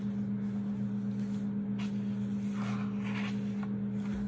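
Steady low electrical-sounding hum of a quiet room, with a couple of faint soft sounds about two and three seconds in.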